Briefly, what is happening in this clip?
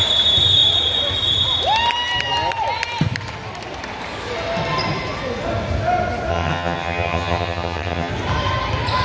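Basketball bouncing on a gym court during a game, with indistinct voices of players and spectators echoing in the hall. A few short high squeaks come in now and then.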